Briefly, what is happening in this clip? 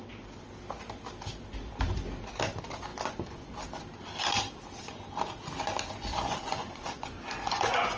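Cardboard box and clear plastic packaging being handled and opened: irregular rustling, scraping and sharp clicks of card and plastic.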